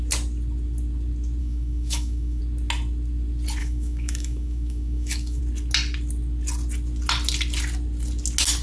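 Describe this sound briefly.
Stiff, tough putty slime being squeezed and pressed by hand, giving irregular sticky clicks and crackles.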